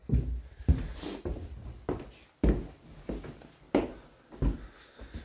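Footsteps on an indoor staircase: a run of uneven thumps and knocks, about one every half second to a second, with one sharper click a little past three and a half seconds in.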